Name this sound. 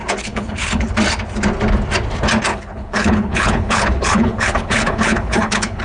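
ratcheting clicks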